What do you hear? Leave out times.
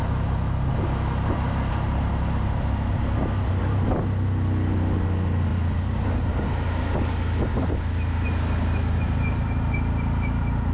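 Vehicle engine running steadily with road noise, heard from on board while riding along a street.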